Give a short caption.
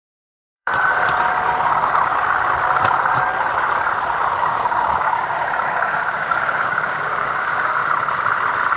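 OO gauge model train running on the layout, heard close up from a small camera riding on the train: a steady, loud, engine-like running drone with faint clicking.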